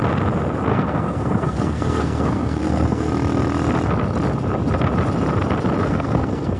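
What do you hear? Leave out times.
Steady engine and road noise from travelling close behind a mountain bus.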